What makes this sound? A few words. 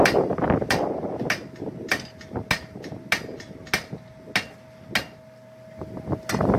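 hammer on anvil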